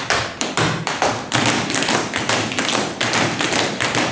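A fast, uneven run of sharp taps and thuds, about five or six a second: dancers' shoes striking and stamping the hard studio floor in a footwork combination.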